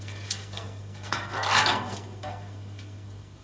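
Steel front wing of a VW T4 Transporter being turned over by hand on wooden pallets: a few light knocks, then a scraping rustle about one and a half seconds in, over a steady low hum.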